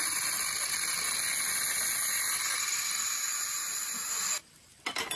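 Camping gas escaping with a loud, steady hiss from a hose-fed camping stove, throwing off a cloud of vapour: a gas leak or uncontrolled gas release. The hiss cuts off suddenly after about four and a half seconds, and a few sharp clicks follow near the end.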